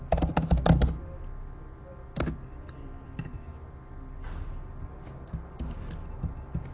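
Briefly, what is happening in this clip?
Typing on a computer keyboard.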